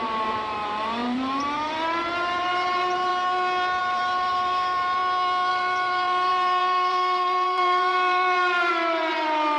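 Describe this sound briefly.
Outdoor warning siren sounding a test.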